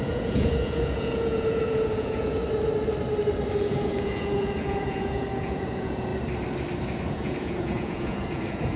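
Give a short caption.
Electric commuter train heard from inside the car as it slows for a station: the traction motor whine falls steadily in pitch under braking, over the rumble of wheels on rail, with an occasional click from the track.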